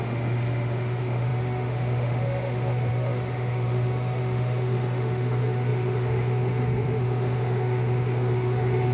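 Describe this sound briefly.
Loaded Hino 500 truck's diesel engine running at a steady low drone as the truck crawls over a rough dirt road, growing slowly louder as it comes closer.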